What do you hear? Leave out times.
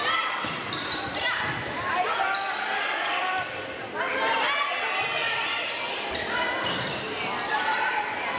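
Volleyball rally in a gymnasium: several sharp smacks of the ball being passed, set and hit, over voices of players and spectators calling out throughout.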